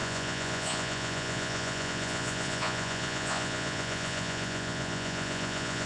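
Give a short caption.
Kioti tractor's diesel engine idling steadily.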